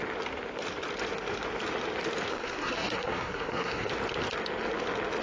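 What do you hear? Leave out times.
Self-balancing two-wheeled scooter rolling along rough concrete.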